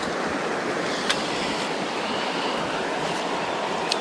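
River current rushing steadily, with a couple of faint sharp ticks about a second in and near the end.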